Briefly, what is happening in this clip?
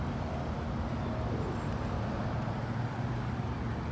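Steady road traffic noise from passing cars.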